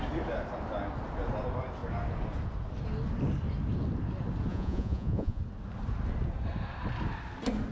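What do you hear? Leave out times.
Wind buffeting and clothing rubbing on a chest-mounted camera's microphone during walking, a steady low rumble.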